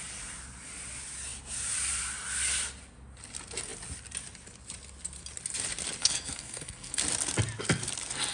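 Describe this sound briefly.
Handling noise from scale model kit parts and packaging.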